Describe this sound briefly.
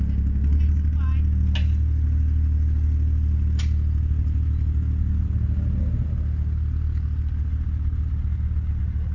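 Narrowboat diesel engine running steadily under way.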